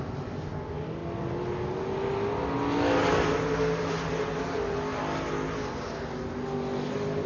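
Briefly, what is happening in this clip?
Several dirt-track race cars' engines running and revving together around the oval, their pitches rising and falling as they go through the turns.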